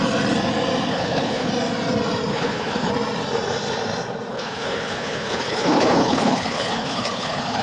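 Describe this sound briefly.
Gas blowtorch burning steadily with a continuous hiss, its flame played over the inside of a wooden beehive box to scorch and clean it before bees are installed.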